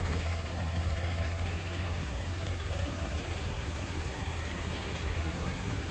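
Heavy army truck engine running with a steady low hum as vehicles drive through floodwater, with the wash of water around the wheels.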